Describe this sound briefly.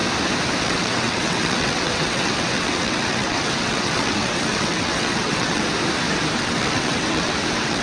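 Steady rushing of Brooks Falls, river water pouring over the low, wide waterfall.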